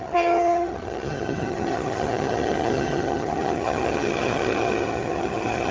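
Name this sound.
train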